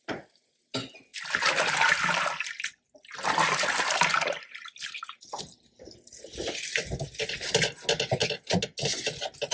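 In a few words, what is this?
sink tap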